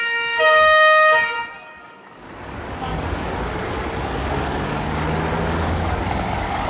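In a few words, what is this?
fire engine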